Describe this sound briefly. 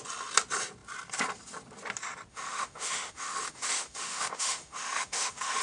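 Scissors cutting along a sheet of paper: a run of short, irregular crisp snips mixed with paper rustling.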